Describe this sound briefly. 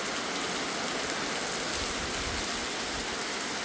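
Heavy rain falling steadily: an even, constant hiss.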